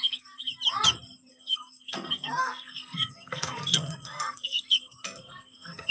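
A brood of young chicks peeping: many short, high, falling peeps in quick runs, with a few louder, lower voice-like sounds in between.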